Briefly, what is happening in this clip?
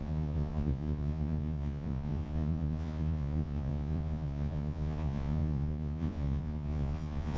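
Sleeper train running at speed, heard from inside a passenger coach: a steady, loud, low rumble of wheels on rail with a few faint clicks.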